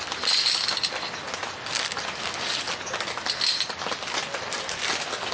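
Rain pattering steadily on a tent, with light clinks and taps of thin snack sticks being set down on a metal plate.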